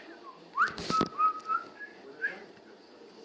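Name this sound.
slime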